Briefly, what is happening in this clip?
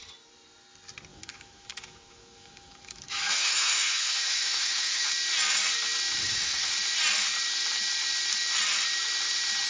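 Power saw blade cutting through plywood in two passes.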